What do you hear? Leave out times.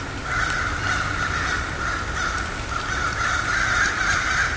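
A chorus of many crows cawing at once, their calls overlapping into a near-continuous din with a few brief lulls.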